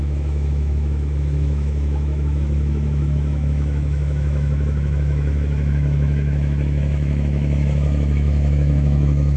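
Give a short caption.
A steady, low mechanical hum made of several held low tones, slowly growing louder.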